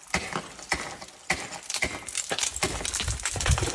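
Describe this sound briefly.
Ice-climbing gear working on ice.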